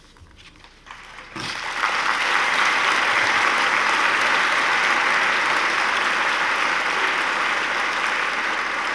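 Audience applauding, starting about one and a half seconds in after a brief hush and easing slightly near the end.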